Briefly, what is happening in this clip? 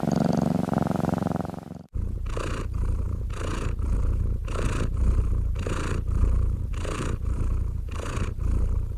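Domestic cat purring steadily.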